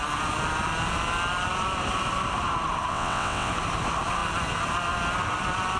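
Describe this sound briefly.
Two-stroke kart engine heard onboard at racing speed.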